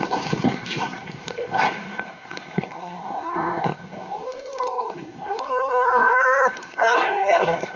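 Staffordshire bull terrier giving about four long, high whining cries that rise and fall, from about three and a half seconds in, while straining at a tow rope. Before the cries there are scattered knocks and clatter.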